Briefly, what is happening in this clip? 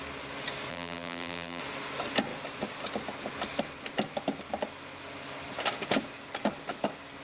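A hammer tapping on the aluminium case of a Ford 8F40 automatic transmission.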